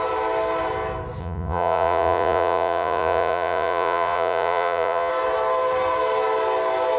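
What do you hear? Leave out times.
A Norfolk Southern diesel freight locomotive's multi-note air horn blows the grade-crossing signal: two long blasts, a short one and a final long one.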